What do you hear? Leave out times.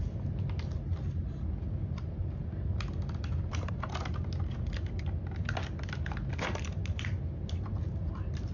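Clear plastic blister packaging of a Hot Wheels die-cast car crinkling and clicking in irregular snaps as it is handled and pulled open, over a steady low hum.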